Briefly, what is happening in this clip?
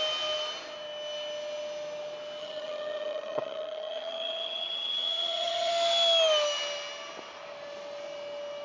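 Detrum 70 mm electric ducted fan of a foam-board RC jet whining in flight.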